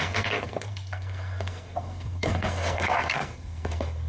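Hard plastic parts being handled and set against a plastic container lid: a few clicks and clatters in short clusters, over a low steady hum.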